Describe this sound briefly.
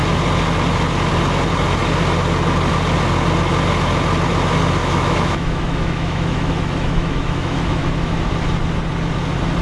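Heavy engine of a fire engine running steadily.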